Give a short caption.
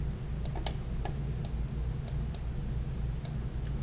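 Irregular, scattered clicks of a computer mouse and keyboard, with a steady low hum underneath.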